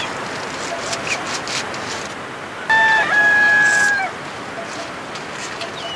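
A rooster crows once, about two and a half seconds in: a loud, level-pitched call of about a second and a half with a brief break near its start. Around it, faint taps and rustles of nettle leaves being cut and handled.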